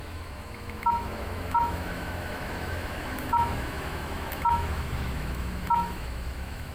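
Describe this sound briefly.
Nokia 3806 keypad tones: about twenty short two-tone beeps, one for each key press, at irregular intervals as the phone's menus are stepped through.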